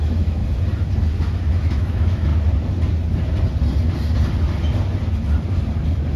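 Freight train rolling past: a steady low rumble, with wheels clicking over the rail joints.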